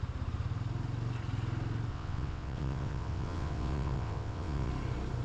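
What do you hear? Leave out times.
Single-cylinder engine of a TVS Apache motorcycle running at low speed.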